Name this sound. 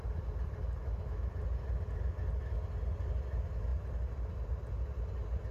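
locomotive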